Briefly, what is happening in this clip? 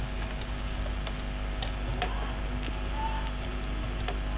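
Typing on a computer keyboard.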